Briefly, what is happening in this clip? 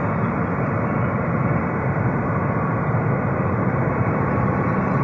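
John Deere CP690 cotton picker running as it works through the field: a steady, heavy drone of its diesel engine and picking machinery that holds unchanged throughout.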